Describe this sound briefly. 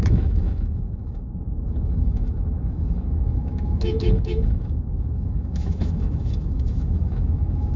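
A car driving slowly through town traffic, heard from inside the car: a steady low engine and road rumble with a few brief knocks.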